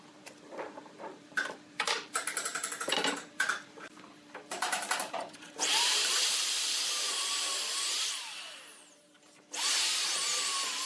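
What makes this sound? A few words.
electric drill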